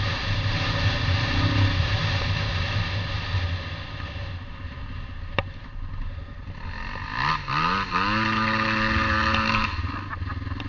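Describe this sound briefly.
Trail motorcycle engine running under way, the revs rising and falling with the throttle and gear changes.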